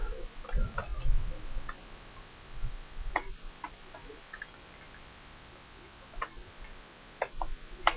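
Computer keyboard typing: irregular, sparse key clicks. A few dull low knocks come about half a second in.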